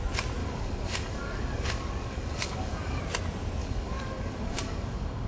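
Hand hedge shears snipping a hedge: a series of sharp clicks, about one every three-quarters of a second, with a longer pause a little after the middle.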